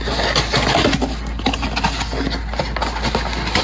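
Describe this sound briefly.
Cardboard USPS Priority Mail flat rate box being torn open at one end, with irregular tearing, crinkling and scraping of cardboard and a few sharp clicks.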